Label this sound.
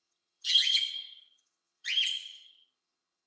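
parrot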